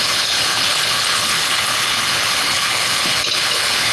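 Oliebollen fritters deep-frying in a pot of hot oil: a steady sizzle, with one brief click about three-quarters of the way through.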